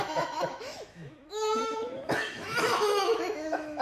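A man and a toddler laughing together, in bursts with a brief lull a little after a second in.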